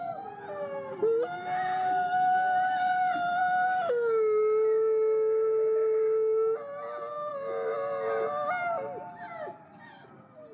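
Two wolves howling together in a chorus: long held howls at different pitches overlapping, each sliding between notes. The howling fades out over the last few seconds.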